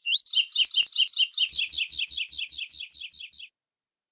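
Double-collared seedeater (coleiro) singing: a few separate rising whistled notes, then a fast run of about six notes a second that fades and stops about three and a half seconds in.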